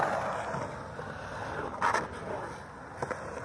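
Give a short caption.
Skateboard wheels rolling and carving through a concrete bowl, the rumble swelling and fading with each pass, with a few sharp clacks.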